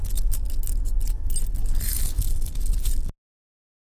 Soundscapes > Other
chain rustling in my hand to imitate keys
chain, jewlery, keyring, keys